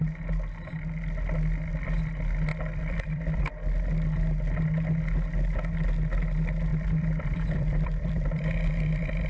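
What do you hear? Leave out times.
Mountain bike riding over bumpy grass, picked up by a GoPro Hero 2 clamped to the seat post: a loud, steady rumble of wind and frame vibration on the camera.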